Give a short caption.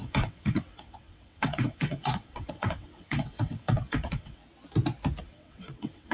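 Computer keyboard being typed on: irregular bursts of key clicks with short pauses between them, as a sentence is entered word by word.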